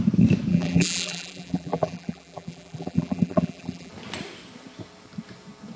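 Handling noise from a handheld microphone: a low rustle, a sharp knock about a second in, then a scatter of small taps and clicks.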